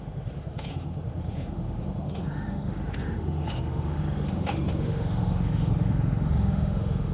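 Scattered light metallic clinks, about one or two a second and irregular, over a steady low rumble that grows a little louder in the second half.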